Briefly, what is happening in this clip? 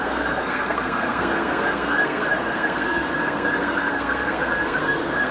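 Several boat sirens sound together, wailing and yelping over one another without a break, as a harbor salute from the boats on the water, the fireboat among them.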